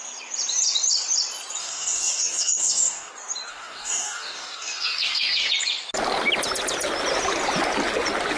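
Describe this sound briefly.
Birds chirping and calling.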